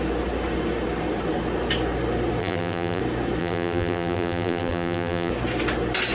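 Steady low hum of a running appliance. About six seconds in, a loud hiss lasts about half a second, and the hum cuts off right after it.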